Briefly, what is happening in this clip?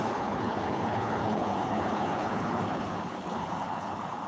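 Road traffic on a wet road.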